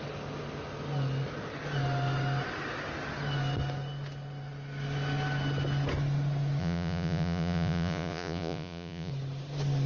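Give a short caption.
Diesel engine of a 2010 Ram 4500 picker truck idling, with a steady whine over the low running sound.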